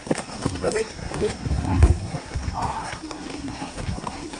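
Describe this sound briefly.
Footsteps of several hikers walking on a concrete road, a steady run of short scuffs and taps.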